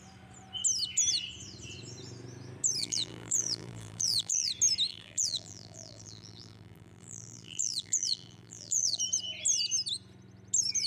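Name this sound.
white-eye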